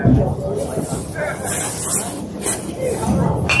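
Distant voices chattering around a baseball field, with a single sharp pop near the end as the pitched ball arrives at the plate.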